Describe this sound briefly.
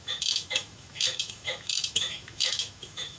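Tissot pocket-watch movement being wound by hand through its crown and winding stem.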